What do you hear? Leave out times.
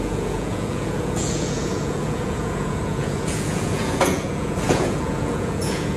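Candy-factory machinery, a dough mixer among it, running with a steady mechanical hum and a few constant whining tones.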